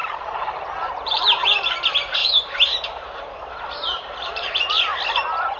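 Rainforest bird chorus: many birds chirping and calling at once, in short rising and falling notes over a steady background haze.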